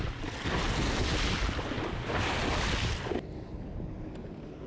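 Wind buffeting the microphone over choppy lake water, with the rush of waves around the boat; the noise drops suddenly about three seconds in.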